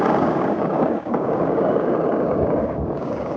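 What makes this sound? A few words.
skateboard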